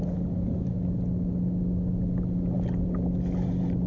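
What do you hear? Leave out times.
Steady motor hum over rushing water as a kayak moves under power.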